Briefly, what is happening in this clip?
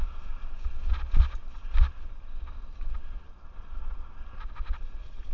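Scott Aspect 770 mountain bike rolling fast down a leaf-covered dirt singletrack: tyre noise on dirt and leaves, scattered rattles and knocks from the bike over bumps, with wind buffeting the helmet camera's microphone as a loud, uneven rumble.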